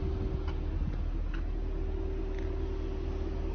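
2020 Chevrolet Camaro LT1's 6.2-litre V8 idling with a steady low rumble and hum. A few faint clicks sound over it.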